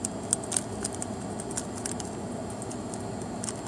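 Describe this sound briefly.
Small plastic instant-noodle chili-oil sachet being crinkled, squeezed and torn open by hand.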